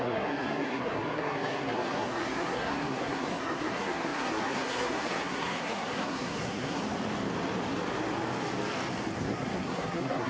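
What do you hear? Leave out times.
A field of dirt late model race cars circling a dirt oval, their V8 engines running together in a loud, steady drone.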